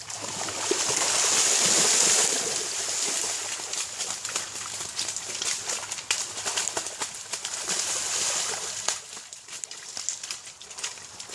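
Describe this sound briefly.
A rottweiler splashing through a shallow creek.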